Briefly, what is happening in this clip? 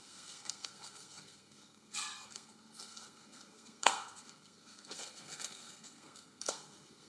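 A fixed-blade knife is handled in its leather snap-strap sheath and drawn out, with faint rustling of leather and a few short, sharp clicks.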